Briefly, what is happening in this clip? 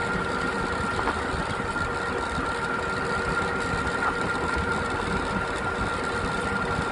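A vehicle running steadily along a paved road, with engine and road noise.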